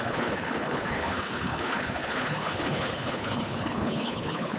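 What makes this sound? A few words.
road traffic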